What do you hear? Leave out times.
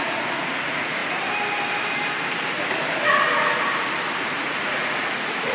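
Steady rushing noise of an indoor swimming pool, with water moving as a man wades with children on foam floats.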